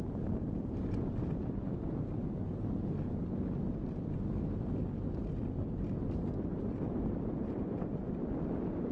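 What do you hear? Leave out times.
Car driving along a dirt and gravel road, recorded by a camera mounted on it: a steady mix of engine, tyres on loose gravel and wind buffeting the microphone.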